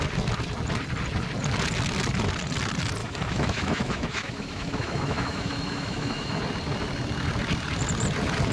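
Steady wind rumble on the microphone, with engine and road noise from riding a motorcycle along a highway as army trucks pass close by.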